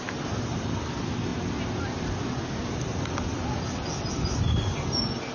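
Outdoor insect ambience: a steady, very high-pitched insect trill, with a handful of short, high chirps in the middle.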